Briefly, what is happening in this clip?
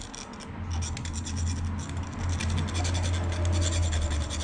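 Piston ring end being filed on a hand flat file.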